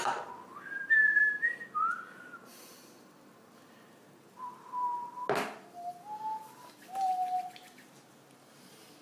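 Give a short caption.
A person whistling two short phrases of a few notes with a pause between.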